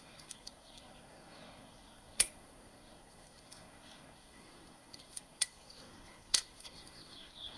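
Sharp metallic clicks of a spring-steel brake pad clip being worked and snapped onto a caliper bracket: a loud click about two seconds in, two more a little after halfway, with fainter ticks between.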